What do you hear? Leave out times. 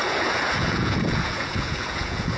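Wind buffeting the microphone over a steady rushing background.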